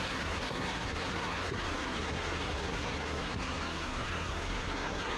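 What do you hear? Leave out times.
2021 Jeep Gladiator Rubicon driving a slick, muddy off-road trail.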